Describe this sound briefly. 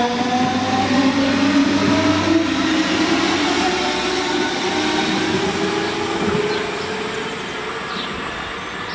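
Red DB Regio electric multiple unit (class 425 type) accelerating away from the station platform: its traction motors give a whine that climbs steadily in pitch over wheel and rail rumble.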